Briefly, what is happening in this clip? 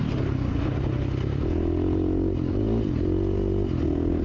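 Motocross dirt bike engine heard close from an onboard camera, revving up and down repeatedly as the rider accelerates out of turns and shifts through the gears.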